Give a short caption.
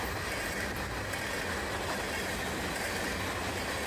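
Freight cars of a fast Florida East Coast freight train rolling past at speed: a steady, loud rumble and clatter of steel wheels on the rails.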